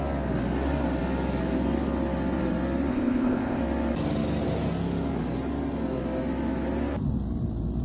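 A small walk-behind snowblower's engine running steadily under load while it clears and throws snow.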